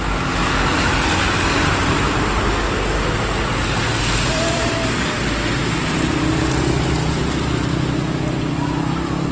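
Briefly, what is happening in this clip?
Trucks and motorcycles driving through a flooded road.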